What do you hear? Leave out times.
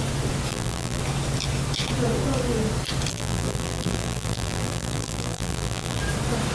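A handful of faint, sharp taps and clicks at irregular intervals from small paper embellishments being handled and pressed onto a scrapbook page, over a low steady hum.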